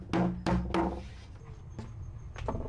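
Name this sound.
wood knocking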